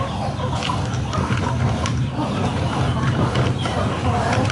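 Toy model locomotive pushed by hand along plastic track, making scattered light clicks and clatter over a steady low hum.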